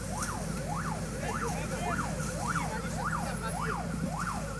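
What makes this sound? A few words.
siren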